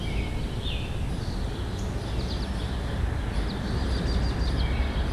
Soundscapes > Nature
Birds and traffic
Sounds of traffic and birds singing from the window of my home office in Virginia.